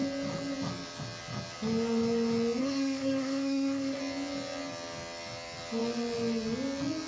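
Andis five-speed corded dog clipper running as it trims the fur on a dog's head: a steady electric hum that briefly fades, returns lower, then steps back up in pitch twice.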